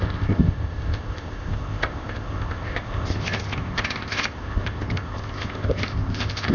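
Riding a bicycle on paved road: a steady low rumble of road and wind noise, with a run of sharp clicks and rattles from the bike over rough surface.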